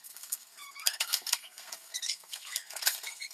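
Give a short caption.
Packing tape and plastic film crackling and rustling as they are peeled off a new inkjet printer, mixed with clicks and knocks of its plastic trays and feeder being handled.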